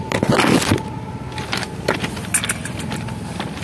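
Handling noise of a camera being moved on rail ballast: a quick cluster of clicks and rattles about half a second to half a second in, then a few faint single ticks over a quiet background.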